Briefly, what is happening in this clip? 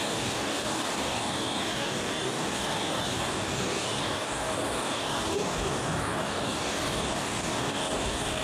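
Bosch Aquatak 125 electric pressure washer running steadily, its pump humming under the hiss of the water jet spraying onto a motorcycle.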